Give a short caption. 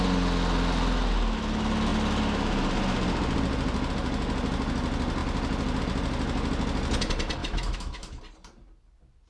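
A lawnmower's Honda-clone four-stroke engine running on choke just after it fires, its first run since the carburettor was cleaned.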